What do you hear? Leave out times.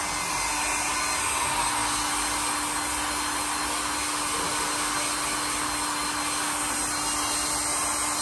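Small hand-held hair dryer running steadily as it blows on wet hair, its airflow a loud, even rush with a steady low hum beneath it.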